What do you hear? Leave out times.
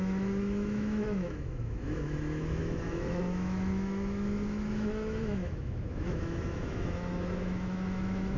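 1981 Honda CB650's inline-four engine on its stock exhaust, accelerating hard to about 5,000 rpm through the gears.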